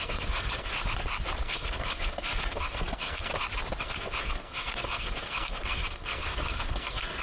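Quick, regular footsteps crunching through snow on lake ice, with wind rumbling on the microphone.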